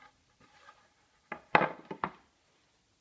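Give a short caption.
Scattered clicks, knocks and wooden clatter as an old pine dresser's door and frame are taken apart, with one sharper knock.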